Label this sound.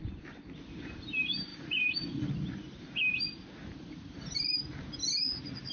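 songbird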